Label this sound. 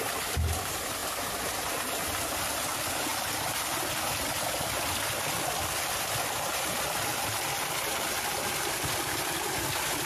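waterfall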